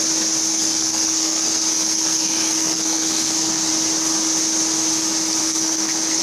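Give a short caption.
Steady running noise of a 100 mm skew rolling mill for steel balls: a constant low hum from its drive under a steady high hiss.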